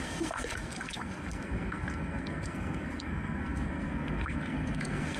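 River water running and gurgling steadily, with a few faint small clicks and short chirps over it.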